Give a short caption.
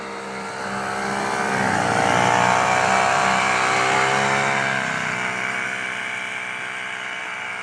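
Vintage snowmobile engines running.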